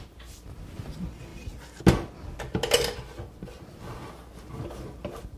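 Plastic spatula scraping a ground-beef mixture out of a nonstick electric skillet, with small scrapes and knocks and one sharp knock about one and a half seconds in.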